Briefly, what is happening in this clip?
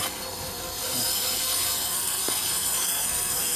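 Brake lathe resurfacing a brake drum.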